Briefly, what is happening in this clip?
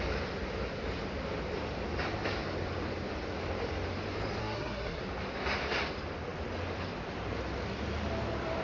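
Freight train hopper wagons rolling away along the track, with the wheels running over the rails.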